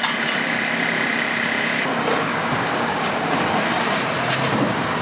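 Steady street-side background noise with a thin high whine that cuts off about two seconds in, followed by the steady hiss of a block of butter sizzling on a hot flat-top griddle, with low voices murmuring.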